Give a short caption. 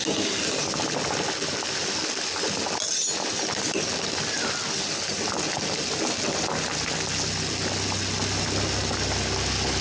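A metal pot of soup at a rolling boil, bubbling steadily. A ladle stirs it and knocks against the pot a few times.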